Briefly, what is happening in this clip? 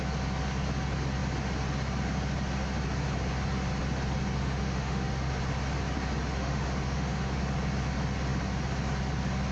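Water taxi's engine running steadily under way, heard loud from on board: a constant low drone with a faint steady whine above it.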